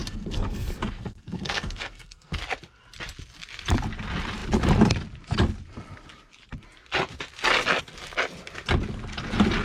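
A person crawling on hands and knees across a dirt crawlspace floor: irregular scraping, shuffling and thuds of knees, hands and clothing on dirt and debris.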